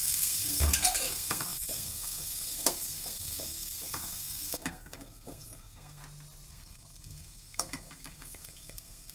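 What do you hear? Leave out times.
Boiled chickpeas sizzling in oil in a metal kadai while a slotted metal spatula stirs and scrapes them, with clicks and a few heavier knocks of the spatula on the pan.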